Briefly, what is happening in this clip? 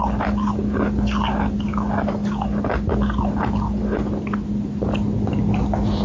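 Shaved ice being crunched and chewed mouthful after mouthful: a dense, irregular run of crisp crunches.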